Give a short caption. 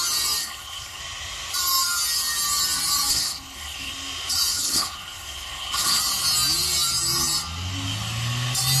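Electric angle grinder with a cutting disc cutting into the rim of a stainless steel beer keg, with a harsh metal-cutting screech.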